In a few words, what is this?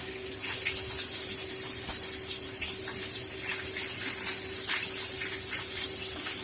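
frying food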